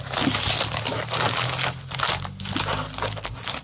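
Paper postage stamps and paper scraps rummaged through by hand in a clear plastic storage box: continuous crinkling and rustling of paper with many small crackles and taps.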